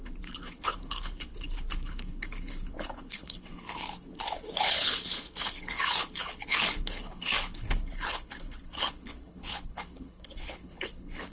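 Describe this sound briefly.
Close-miked chewing of crisp fried food: a steady stream of small, sharp crunches.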